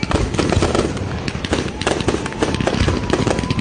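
Fireworks going off in quick succession: a dense, continuous run of sharp bangs and crackles. A thin, steady whistle sounds beneath them through the second half.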